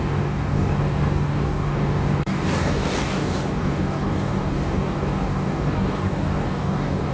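Steady low room hum with no speech, cut by a momentary drop-out about two seconds in and a brief soft hiss just after.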